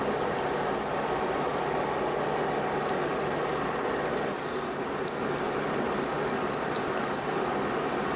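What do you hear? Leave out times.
A steady background hum and hiss, with scattered small clicks and taps from the LiPo battery's balance-lead wires and plastic JST-XH plug being handled.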